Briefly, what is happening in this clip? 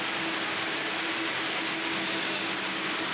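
Steady running noise of textile spinning-mill machinery, long spinning frames with rows of spindles, heard as an even hiss with a constant hum tone under it.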